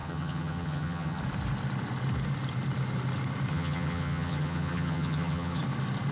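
Small outboard trolling motor running steadily at low trolling speed, a constant low hum, with a few short low thumps.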